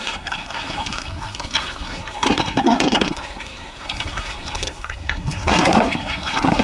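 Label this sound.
water splashing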